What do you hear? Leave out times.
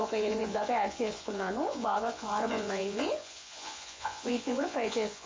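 A metal spatula scrapes around a stainless-steel kadai as peanuts and green chillies are stir-fried in oil.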